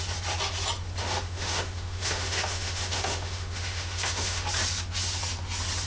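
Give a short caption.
A cloth towel, lightly dampened with airbrush cleaner, is rubbed quickly back and forth over a sanded plastic model aircraft fuselage to wipe off the filler dust, making a run of rapid, irregular rubbing strokes. A steady low hum runs underneath.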